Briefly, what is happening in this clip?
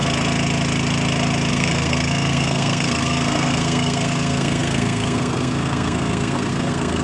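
Small wooden motorboat's engine running steadily under way.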